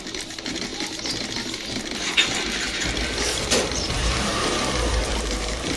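Small domestic sewing machine stitching through fabric: a steady, fast mechanical clatter of needle and shuttle, getting louder about three seconds in. The machine has just had its shuttle hook timing and feed dogs set, and it is feeding the cloth through properly.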